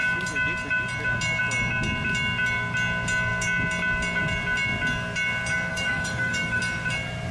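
Railroad grade-crossing bell ringing rapidly, about three strokes a second, over the low rumble of a train; the bell stops about seven seconds in.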